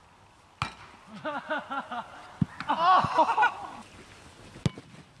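Football struck with the foot on a grass pitch: two sharp thuds, about a second in and again near the end. Between them, boys' voices call out.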